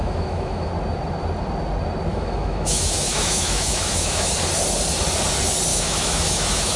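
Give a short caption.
SATA 5000 RP air spray gun spraying clearcoat.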